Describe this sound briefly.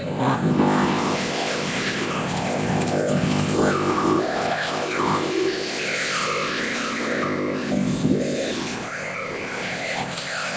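Dirt bike engines revving and easing off repeatedly as the bikes ride the trail. The engine sound changes abruptly a few times.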